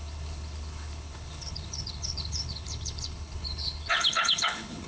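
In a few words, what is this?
turkey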